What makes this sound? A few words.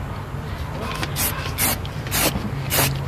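spray can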